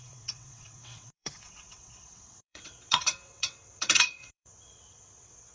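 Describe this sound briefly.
Steel lug nuts being threaded onto a car wheel's studs and run on with a socket.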